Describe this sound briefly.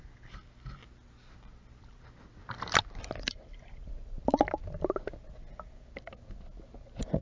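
Stream water sloshing and gurgling around a camera dipped under the surface, heard muffled from underwater.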